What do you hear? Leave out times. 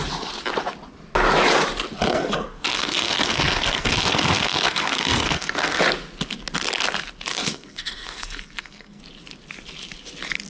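Packaging being unwrapped by hand: plastic, foam wrap and paper crinkling and rustling in three long bursts, with quieter handling between.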